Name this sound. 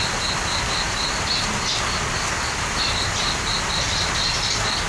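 insect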